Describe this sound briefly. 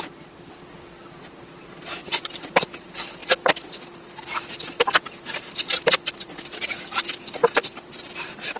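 Pine boards being handled and stacked on a workbench.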